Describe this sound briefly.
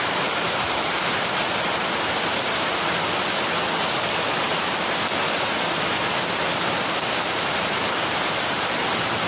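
Heavy rain falling steadily, a dense, even hiss that does not let up.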